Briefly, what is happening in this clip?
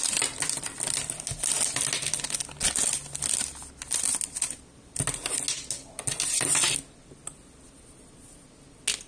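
Clear plastic packaging bag crinkling and rustling as it is opened and handled.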